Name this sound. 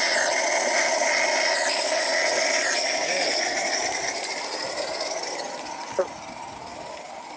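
steam locomotive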